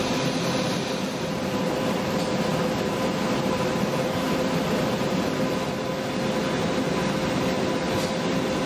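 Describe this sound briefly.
Röders RXP 501 DS five-axis machining centre grinding the inside bore of a metal ring with a small grinding pin on its high-speed spindle: a steady whine over a constant grinding noise.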